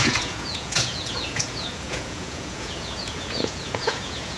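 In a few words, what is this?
paper pulp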